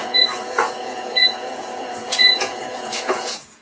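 Klarstein thermomix-style kitchen robot running its mixing blade at low speed with a steady hum, giving a short beep about once a second. It cuts off suddenly a little before the end. A few wooden-spoon knocks on a frying pan come in between.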